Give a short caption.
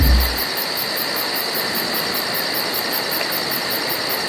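Steady chorus of insects such as crickets or cicadas: a continuous high-pitched buzz with a fast, even pulse.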